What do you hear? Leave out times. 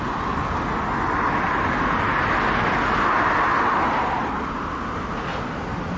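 Diesel trains running on the mainline, their engines and wheels making a steady noise that swells and eases several times.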